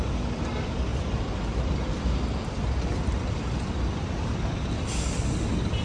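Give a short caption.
Street traffic: a steady low rumble of passing vehicles.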